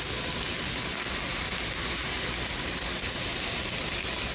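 Diced potatoes and onions sizzling in butter in a cast-iron skillet: a steady frying hiss with a few faint pops and crackles, left to cook undisturbed.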